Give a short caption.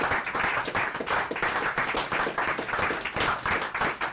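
An audience clapping: dense, steady applause of many overlapping hand claps that starts right away.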